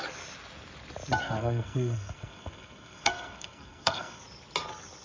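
Metal ladle stirring chunks of meat in a black wok over a wood fire: the food sizzles steadily while the ladle scrapes and clinks sharply against the pan a few times, mostly in the second half.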